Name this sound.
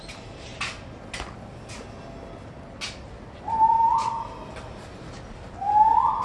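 whistle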